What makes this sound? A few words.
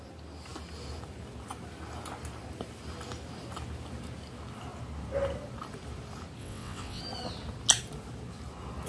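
spoon on plate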